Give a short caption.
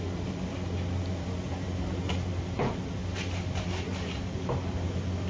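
Steel tumblers clinking and knocking several times while a soda drink is mixed, over a steady hum and hiss.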